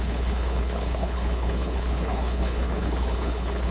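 Loud, steady low-pitched electrical hum from the lecture hall's sound system.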